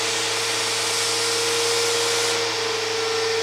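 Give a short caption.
Vacuum cleaner running steadily with a high motor whine over a rush of air, just switched on and settling to full speed in the first moment. It is drawing a cleaning string through an air rifle barrel.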